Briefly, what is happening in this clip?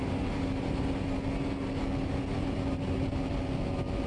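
Ski-Doo two-stroke E-TEC snowmobile engine running steadily at trail speed.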